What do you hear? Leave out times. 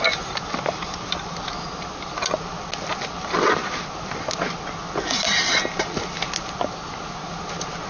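Gear being rummaged in a canvas bag: scattered light clicks, knocks and rustles.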